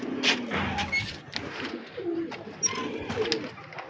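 Domestic pigeons cooing in a loft, with several sharp clicks and knocks, the loudest about half a second in and again near three seconds in.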